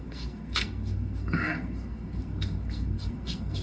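Small paintbrush stroking water-based paint onto a TruForm armature: faint, irregular scratchy strokes, with one sharper tick about a second in.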